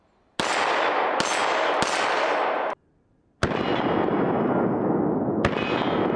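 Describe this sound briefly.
Gunshots from an Arsenal Strike One Speed 9mm striker-fired pistol firing Federal HST hollow-point rounds. Three quick shots with long echoing tails.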